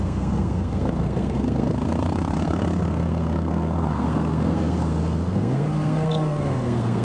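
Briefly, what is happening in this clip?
Sport motorcycle engine running in slow traffic. Its pitch steps down as the bike slows.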